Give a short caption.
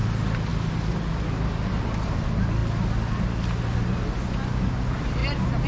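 Steady low engine drone, several low pitches held together, over a continuous outdoor hiss.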